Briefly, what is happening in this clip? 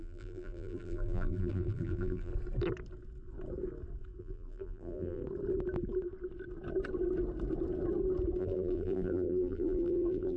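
Underwater sound picked up by a camera in its housing: muffled water movement and bubbling under a steady low hum.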